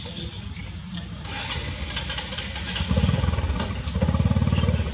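An engine running with a fast, even low pulse, growing louder about three seconds in, with a light rattle over it.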